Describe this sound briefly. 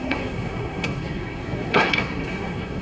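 Blitz chess play.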